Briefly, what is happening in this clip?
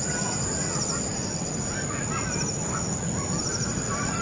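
Nature ambience: scattered bird calls over a steady high-pitched insect buzz.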